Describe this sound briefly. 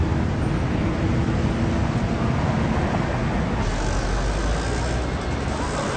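Steady low rumble of road traffic.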